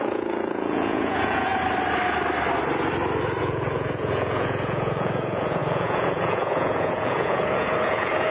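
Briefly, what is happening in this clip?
Helicopter flying low passes and aerobatic manoeuvres: a steady rush of rotor and engine noise with a whine that slowly rises and falls in pitch.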